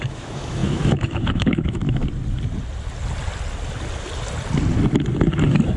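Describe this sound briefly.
Wind gusting on the microphone over open water, a low rumble that swells and fades.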